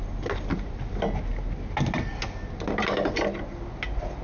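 Irregular clicks, clacks and knocks of hand tools and plastic cowl trim being handled under a car's hood: about half a dozen separate sharp knocks, with a quick clattering cluster about three seconds in.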